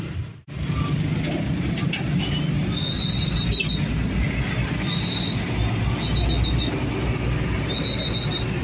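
Road traffic in a jam: the steady rumble of idling and crawling truck and motorbike engines. Short high-pitched trills sound about five times from about two and a half seconds in.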